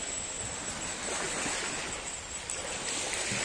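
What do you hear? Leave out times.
Steady wash of sea surf and wind noise, with no distinct events.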